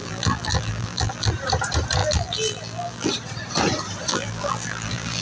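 Irregular tapping knocks, about two or three a second, as fingertips press and dimple naan dough on a wooden board, then a single louder knock about three and a half seconds in as the dough is laid into a metal tray of sesame seeds.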